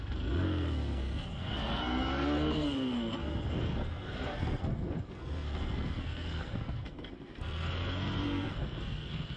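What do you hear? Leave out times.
Off-road motorcycle engines revving in repeated bursts, the pitch climbing and falling several times over a steady low rumble.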